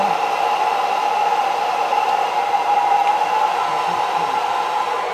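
Handheld hair dryer running steadily: a constant blowing hiss with a steady motor whine.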